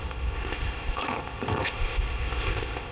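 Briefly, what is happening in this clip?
Hands handling plastic XT60 battery connectors and wiring on a cordless mower's battery box: a few faint clicks and rustles scattered through, over a low rumble.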